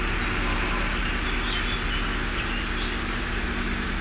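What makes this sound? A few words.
boat engine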